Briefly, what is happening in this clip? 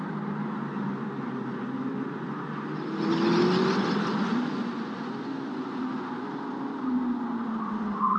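Ferrari SF90 Stradale's twin-turbo V8 driven hard, its pitch rising and falling over and over as the car speeds up and slows. A few brief high squeals come through along the way.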